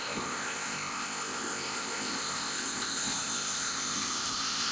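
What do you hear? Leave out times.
Steam hiss from the sound decoder of a Bachmann OO gauge H2 Atlantic model steam locomotive, played through its small loudspeaker as the model train runs.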